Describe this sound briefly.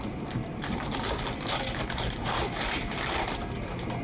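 Foil wrappers of Bowman baseball card packs crinkling and tearing in gloved hands as the packs are opened.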